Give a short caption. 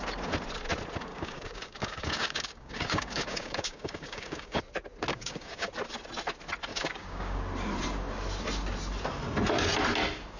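Hands working loose plastic wiring clips and cable tidies and handling a car's front valance panel: a run of small clicks, knocks and rubbing.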